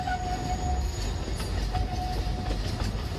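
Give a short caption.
Alishan Forest Railway narrow-gauge train running through a curve, heard from a carriage window: a steady low rumble of wheels on rail with short high-pitched wheel squeals coming and going.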